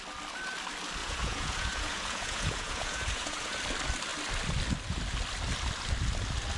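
Flowing water, a steady rushing hiss, with irregular low rumbles from about a second in.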